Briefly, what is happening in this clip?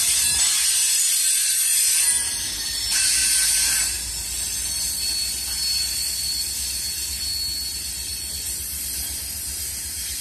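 Freight train tank cars rolling past close by, steel wheels grinding on the rails with high-pitched wheel squeal on a curve.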